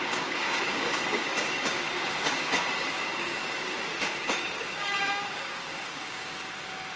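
Economy-class passenger coaches of the KA Menoreh train rolling past, their wheels clicking irregularly over rail joints with a thin squeal. A short squeal comes about five seconds in, and the noise then fades as the last coach moves off toward the station stop.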